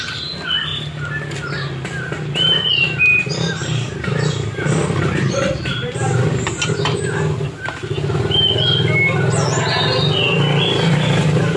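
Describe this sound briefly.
Metal clinks of a T-wrench on a scooter's final-drive gear-oil drain bolt as the old gear oil is drained, with birds chirping throughout.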